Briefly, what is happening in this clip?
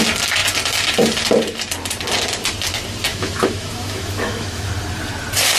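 Wooden pestle pounding spices in a wooden mortar, a quick run of about ten dull strikes.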